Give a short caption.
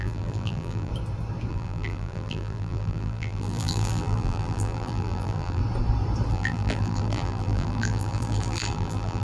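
Water dripping into a small plastic bird-bath dish in a budgie cage, in small irregular drips over a steady low hum, with a few louder sharp sounds mixed in.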